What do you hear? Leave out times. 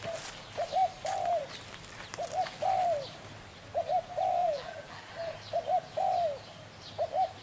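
A dove cooing over and over.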